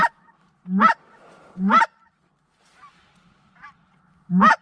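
Goose calls blown from the blind: four loud two-note honks, each breaking from a low note up to a high one, three of them about a second apart and the last after a pause. Fainter honks come in the gap.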